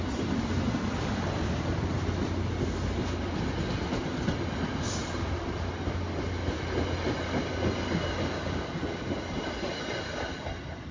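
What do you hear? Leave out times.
MBTA commuter coaches rolling past close by as the train pulls out, steel wheels rumbling on the rails with a few sharp clicks.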